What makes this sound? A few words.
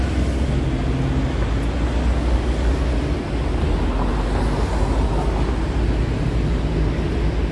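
traffic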